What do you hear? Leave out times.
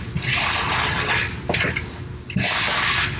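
A spoon stirring a thick, sticky dough of flour, brown sugar, egg and tea-soaked dried fruit in a plastic bowl.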